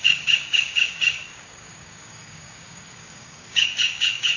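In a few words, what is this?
kingfisher chick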